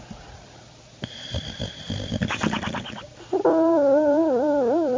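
A sleeping dog snoring: about a second in, one long breath with a high whistling note. From a little past halfway a loud, wavering, voice-like tone that rises and falls takes over and is the loudest sound.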